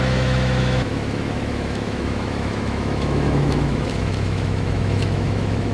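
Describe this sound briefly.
A Honda CR-V's four-cylinder engine starting.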